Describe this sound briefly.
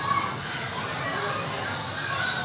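Many children chattering at once in a large hall, a steady babble of overlapping young voices.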